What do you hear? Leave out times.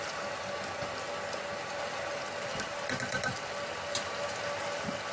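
A metal spoon clinking against a stainless steel cooking pot while stirring.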